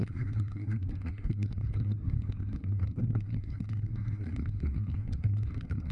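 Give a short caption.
Mountain bike riding fast down a dirt trail, heard from a camera mounted on the bike: a steady low rumble of knobby tyres and wind, with frequent small clicks and rattles from the trail surface.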